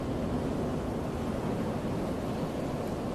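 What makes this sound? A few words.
ocean waves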